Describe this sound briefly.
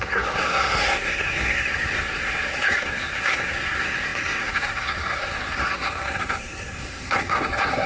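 Electric motor and drivetrain of a radio-controlled trail truck whining as it drives.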